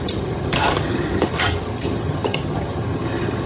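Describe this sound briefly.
Scattered small metallic clicks and ticks of a screwdriver and screws being worked loose from a Tally T5040 passbook printer's frame.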